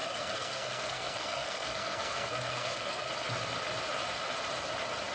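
Oil sizzling steadily in a pot as freshly added chopped sour herbs fry with chillies, garlic and onion.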